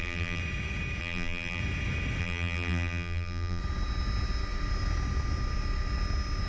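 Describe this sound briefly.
Helicopter in flight.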